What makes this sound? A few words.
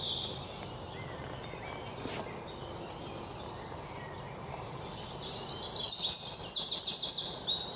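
bird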